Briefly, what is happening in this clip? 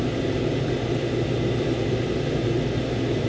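A steady low hum with a light hiss underneath, even throughout, like a running appliance or ventilation in the room.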